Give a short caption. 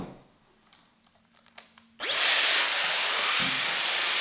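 Dyson Airwrap hair styler blow-drying hair.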